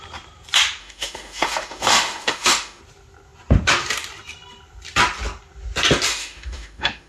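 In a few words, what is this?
plastic packaging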